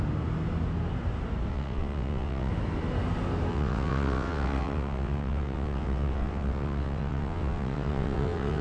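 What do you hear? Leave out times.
Busy city street traffic: a steady rumble of passing cars and scooters.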